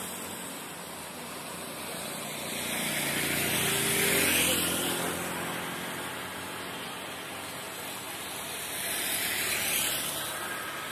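Vehicle noise: a steady rumble that swells twice as something passes, about three and a half seconds in and again about nine and a half seconds in.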